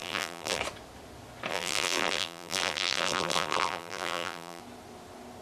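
Plastic packet of grated vegan cheese being handled and opened, crinkling and crackling in three short spells, the last the longest.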